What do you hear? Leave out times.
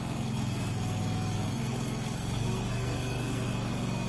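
Wood-Mizer band sawmill's engine running steadily.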